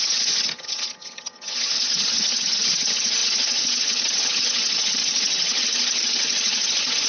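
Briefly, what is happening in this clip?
Clear plastic hand-cranked cassette tape winder being turned on a TDK cassette, winding its tape reel. It makes a steady, fast, fine clicking rattle from the gearing.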